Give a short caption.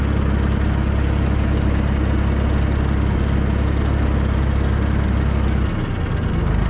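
Ursus C-360 3P tractor's four-cylinder diesel engine running steadily under load while pulling a mounted boom sprayer.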